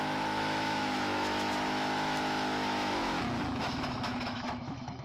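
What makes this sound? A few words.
mini bike engine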